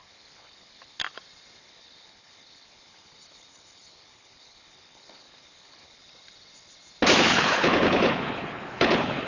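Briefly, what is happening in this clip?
Loud gunfire.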